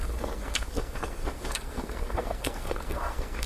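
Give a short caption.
A person chewing food, with short clicks of chopsticks against a plate and now and then a brief breathy smear, such as blowing on hot food.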